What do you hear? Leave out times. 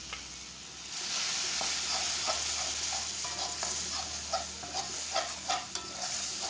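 Ground chilli, shallot and garlic spice paste sizzling in hot oil in a metal wok as it is fried until fragrant. A metal spatula scrapes and taps the pan in quick strokes.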